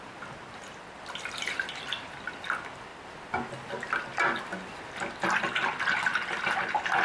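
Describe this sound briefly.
Milk poured into a stainless steel saucepan, pattering and splashing as it lands on egg yolk and cornflour. It builds from scattered drips to a steady splashing.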